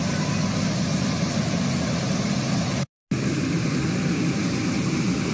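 Steady, loud rushing roar of an overflowing river's floodwater, picked up by a phone microphone. It cuts out for a moment about three seconds in and then carries on.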